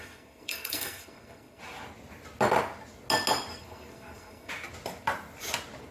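Kitchen utensils and dishes clinking and clattering as they are handled: a series of sharp knocks, some with a short metallic ring, the loudest about two and a half seconds in.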